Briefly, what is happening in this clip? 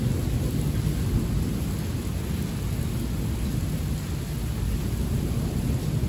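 Heavy rain in a thunderstorm: a steady, dense rain noise weighted toward a low rumble, with no single sharp thunderclap.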